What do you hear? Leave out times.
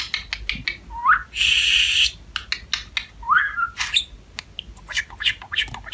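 Male budgerigar chattering.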